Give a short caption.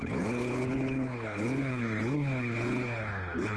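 Yamaha YZ125 two-stroke single-cylinder dirt bike engine revving up and down without pause as it is ridden over rough, rocky ground.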